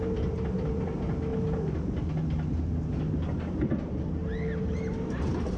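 Log flume boat being carried up the lift by its drive machinery: a steady mechanical clatter and rattle over a constant droning hum.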